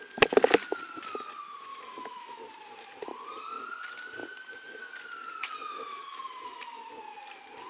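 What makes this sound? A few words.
siren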